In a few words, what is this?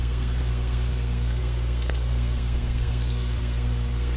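computer mouse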